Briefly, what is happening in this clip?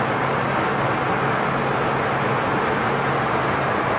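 Steady cabin noise inside a Tupolev Tu-134B-3 airliner in flight: a constant rush of air and engine drone from its two rear-mounted Soloviev D-30 turbofans, with an even low hum beneath.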